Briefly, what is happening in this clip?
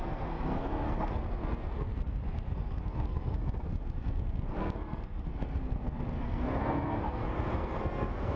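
Corvette V8 engine pulling hard and backing off over and over, its pitch rising and falling as the car accelerates and slows through an autocross course, under heavy wind buffeting on the microphone.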